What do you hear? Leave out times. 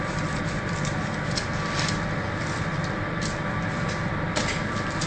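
Steady mechanical hum of bakery equipment, with faint scattered clicks and taps from a blade and metal baking trays as round sourdough loaves are scored.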